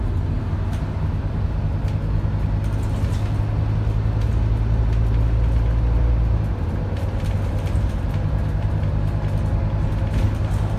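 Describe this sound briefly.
Scania DC9 five-cylinder diesel engine of a Scania N230UD double-decker bus, heard from inside the saloon, pulling away and accelerating.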